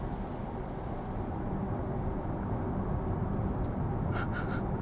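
Steady road and tyre noise of a Porsche Taycan Turbo S driving on a wet road, heard from inside the cabin as a continuous low rumble.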